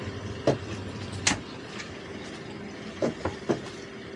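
Towboat's outboard engine running steadily while towing a sailboat on a line, with a few short sharp knocks about a second in and again near the three-second mark.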